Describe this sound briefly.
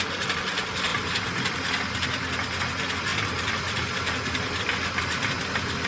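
Engine of an amphibious weed-cutting boat running steadily with a rapid, even clatter.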